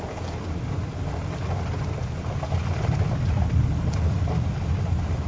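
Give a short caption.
Car driving on a wet road in the rain.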